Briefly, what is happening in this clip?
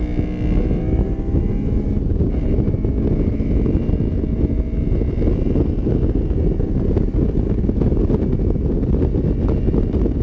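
Honda S2000's 2.0-litre F20C four-cylinder engine pulling hard on track, heard from the open-top cockpit under heavy wind buffeting on the microphone.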